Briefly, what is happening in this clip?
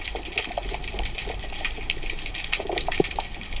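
Underwater ambience of the sea: a steady crackle of faint clicks and ticks over a low rumble.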